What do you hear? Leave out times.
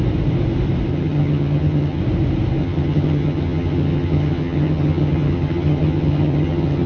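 Steady low drone inside the cabin of a Boeing 737-800 in descent: CFM56-7B engine and airflow noise heard from a window seat by the engine.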